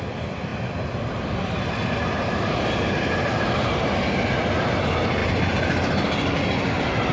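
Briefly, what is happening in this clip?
Siemens Vectron diesel locomotive passing close by at the head of a long freight train.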